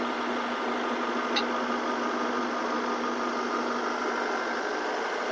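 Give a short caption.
Compact tractor's diesel engine running steadily.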